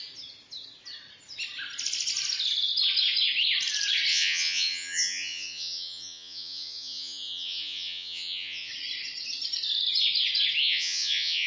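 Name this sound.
birds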